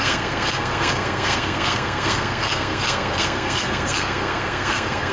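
Grooming brush rubbed over a horse's coat in quick, regular strokes, about three a second.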